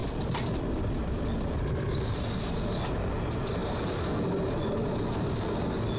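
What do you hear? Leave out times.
Railcar running on the rails, heard from the driver's cab of an SWEG NE81 driving trailer: a steady rumble with scattered clicks over the track.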